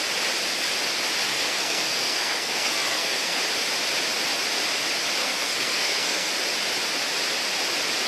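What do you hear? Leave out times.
Steady rushing roar of whitewater churning through a river hole.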